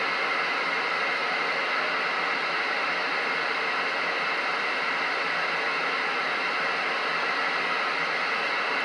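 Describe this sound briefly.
Steady static hiss from a Galaxy radio transceiver's speaker, with no voice coming through.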